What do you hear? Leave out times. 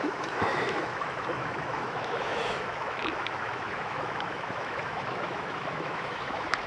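Shallow creek running over rocks.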